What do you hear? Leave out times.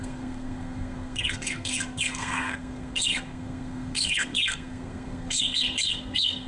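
Pet budgerigar chattering: rapid bursts of high warbles, chirps and squawks, the speech-like chatter of a talking budgie.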